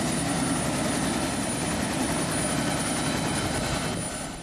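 Yellow helicopter running on the ground with its main rotor turning: a steady rushing noise with a thin high whine and a rapid, even beat from the blades. It fades out near the end.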